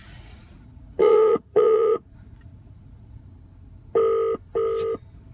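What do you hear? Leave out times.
Ringback tone of an outgoing phone call played through a car's hands-free speakers.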